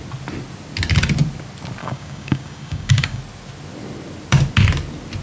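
Computer keyboard typing: a quick run of keystrokes about half a second in, a few scattered single keys, then louder, sharper key presses near the end.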